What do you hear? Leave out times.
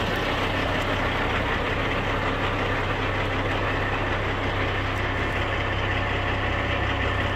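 A Kenworth dump truck's CAT twin-turbo diesel engine idling steadily.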